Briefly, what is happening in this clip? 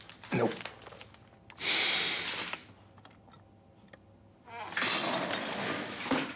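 Sparse sounds in a quiet room.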